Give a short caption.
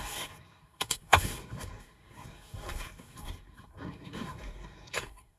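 Nike TN sneakers treading on a toy car, cracking and crunching its plastic and metal parts, with the soles scraping and crinkling the paper floor covering.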